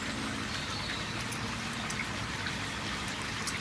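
Steady outdoor background noise with a few faint, light clicks from a small folding canister stove being handled in the fingers.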